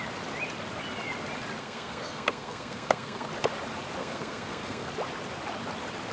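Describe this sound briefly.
Steady rush of flowing stream water.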